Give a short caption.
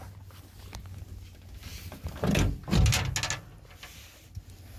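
Stainless T-handle latch on a steel trailer toolbox clicking as it is turned.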